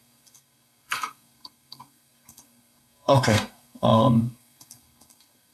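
Computer mouse clicks: a sharp click at the start, another about half a second in, and a few faint ticks after.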